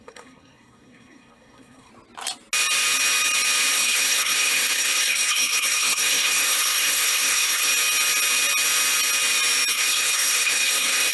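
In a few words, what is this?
belt sander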